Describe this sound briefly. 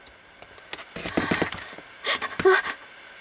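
Handling noise: light clicks and rustling as dolls and props are moved about.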